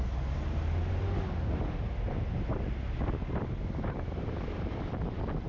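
A road vehicle driving, with a steady low rumble of engine and road noise and wind buffeting the microphone in gusts from partway through.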